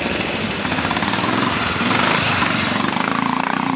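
Classic Norton trials motorcycle's engine running with a rapid, even beat as it is ridden through a trials section.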